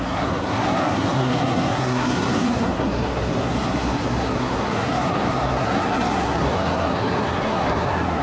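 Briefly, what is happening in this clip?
AgustaWestland AW139 twin-turboshaft helicopter running on the ground with its main and tail rotors turning, ahead of take-off. Its steady turbine and rotor noise carries a low hum that swells and fades.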